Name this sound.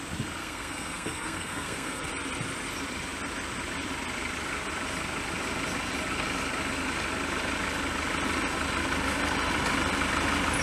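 vehicle engine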